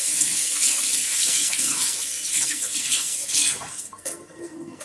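Kitchen tap running into a sink with a steady splashing hiss, easing off about four seconds in. A few light knocks follow near the end.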